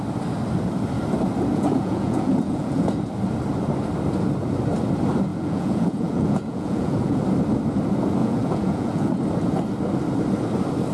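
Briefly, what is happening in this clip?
Passenger carriage of a heritage train rolling along at speed: a steady rumble of wheels on rails, with scattered short clicks and knocks.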